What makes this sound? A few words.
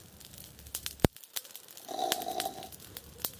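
campfire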